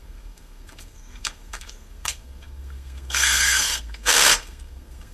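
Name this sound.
electric drill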